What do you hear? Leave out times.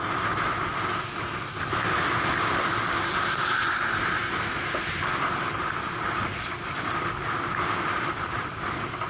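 Steady wind rushing over the microphone, rising and falling in gusts.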